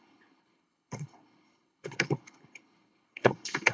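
Typing on a computer keyboard: a few scattered keystrokes, then a quick run of keys near the end.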